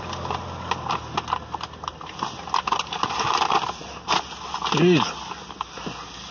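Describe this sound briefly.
Paper fast-food bag crinkling and rustling as loose fries are pulled out and eaten, with mouth and chewing sounds in bursts.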